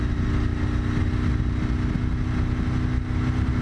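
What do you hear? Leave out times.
Ducati 996's L-twin engine running while the motorcycle is ridden, recorded on the bike.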